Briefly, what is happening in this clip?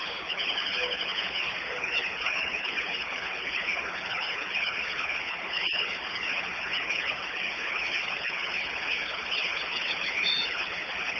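Steady rain falling on the eagle nest.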